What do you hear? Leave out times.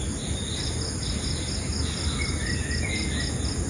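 Outdoor ambience of insects shrilling steadily, one of them in a fast pulsing trill.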